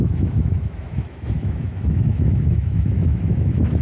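Wind buffeting the microphone: an uneven low rumble that eases briefly about a second in.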